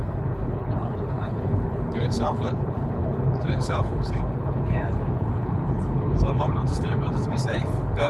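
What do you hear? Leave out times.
Steady road and tyre rumble inside the cabin of a Honda e electric car at speed on a dual carriageway, with no engine note.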